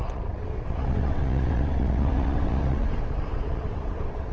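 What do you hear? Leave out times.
Triumph Tiger Explorer 1200's three-cylinder engine pulling away and accelerating through the gears.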